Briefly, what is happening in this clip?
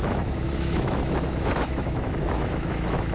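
BMW R1250GS boxer-twin motorcycle engine running under way, heard from the bike.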